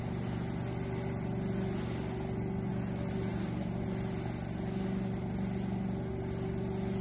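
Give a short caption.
Truck-mounted leaf vacuum running at a steady pitch, a constant drone from its engine and fan as it sucks raked leaves up through its wide hose.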